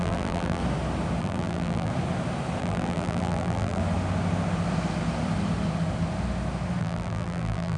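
Steady low engine hum with a broad rushing noise, typical of motor traffic, fading slightly near the end.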